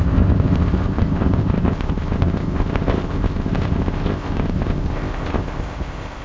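Wind buffeting the microphone of a camera on a moving 150 cc motorcycle, with the bike's engine and road noise underneath. The buffeting grows more uneven in the last couple of seconds.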